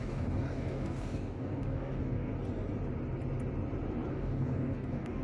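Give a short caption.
An engine running steadily with a low, even hum, with voices faint in the background.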